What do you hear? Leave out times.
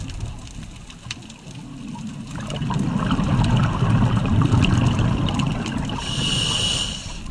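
Scuba diver breathing through a regulator underwater.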